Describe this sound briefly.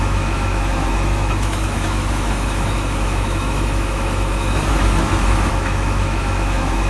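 Diesel engine of a JCB construction machine running steadily.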